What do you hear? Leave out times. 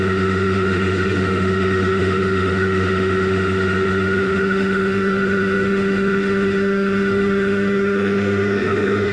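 Simson Schwalbe KR51/2 scooter's 50 cc single-cylinder two-stroke engine running steadily under way, heard from on board. Its pitch creeps up slightly.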